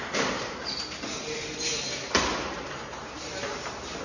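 Table tennis ball being struck back and forth in a rally, heard as a few sharp clicks of ball on paddle and table, the loudest about two and a half seconds in.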